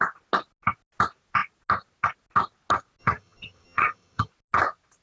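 One person clapping: a dozen or so crisp, separate hand claps at about three a second, stopping about five seconds in.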